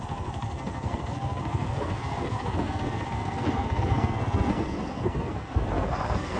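Royal Enfield Himalayan 411's single-cylinder engine running steadily as the motorcycle rides along a road.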